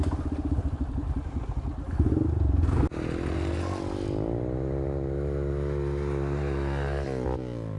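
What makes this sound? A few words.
motorcycle engine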